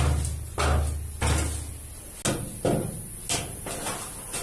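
A short-handled shovel and then a small trowel digging and scraping loose, stony earth: a run of about seven sharp scrapes and thuds, roughly one every half second to second, the first few heaviest.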